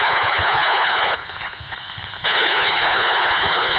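Polmar DB-4 handheld radio's speaker hissing with FM static, loud, with a quieter dip about one and a half seconds in before the hiss comes back at full level. The receiver's squelch is open on a noisy, weak signal.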